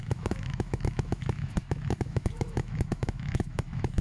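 Fireworks going off: a rapid, irregular run of sharp cracks and bangs, about seven or eight a second, over a low rumble.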